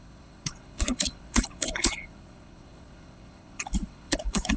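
Typing on a computer keyboard: scattered keystrokes through the first two seconds, a pause of over a second, then a quicker run of keystrokes near the end.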